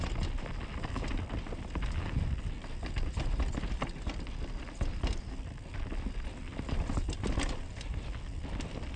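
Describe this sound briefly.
Downhill mountain bike ridden fast down a dirt singletrack: tyres on dirt and the bike's frame and chain rattling and knocking over bumps, under a steady low rumble of wind on the microphone.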